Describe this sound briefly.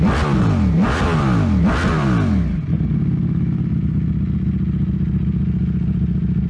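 Ducati Panigale V4's V4 engine breathing through an FM Project underbelly slip-on exhaust: it idles.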